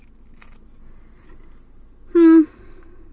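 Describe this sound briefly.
A few faint small clicks and light handling noises.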